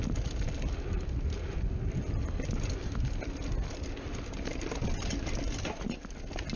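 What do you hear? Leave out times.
Mountain bike riding fast over a dirt forest trail: tyre rumble and bike rattle over the rough ground, with wind buffeting the microphone.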